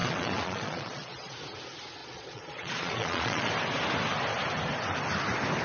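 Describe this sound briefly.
Sea waves breaking and washing over rocks.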